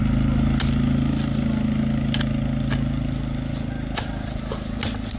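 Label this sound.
engine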